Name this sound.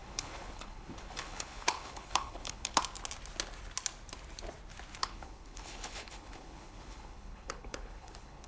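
clicks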